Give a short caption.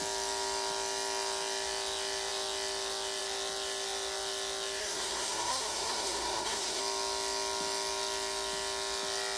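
Corded electric dog grooming clippers fitted with a number 10 blade, running with a steady hum while shaving matted fur on the inside of a puppy's hind leg.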